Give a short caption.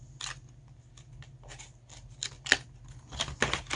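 Clear plastic bait package crinkling and clicking as it is handled.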